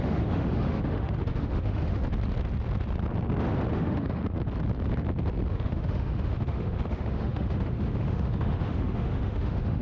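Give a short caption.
Freefall wind rushing over a jumper's body-worn camera microphone: a loud, steady blast of buffeting air.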